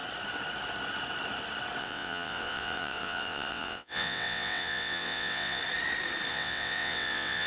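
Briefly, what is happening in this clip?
Electric food processor running at speed, its chopping blade grinding raw pork chunks into a fine paste. The motor gives a steady high whine, broken by three brief gaps, with its pitch shifting slightly after each.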